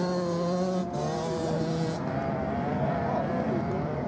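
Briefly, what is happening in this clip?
Off-road motorcycle engines racing on sand, their pitch rising and falling as the riders open and close the throttle.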